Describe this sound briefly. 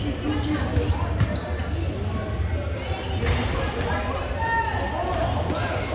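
Basketball bouncing on a hardwood gym floor amid the chatter of players and spectators, with sharp knocks scattered through and the hall's echo behind it.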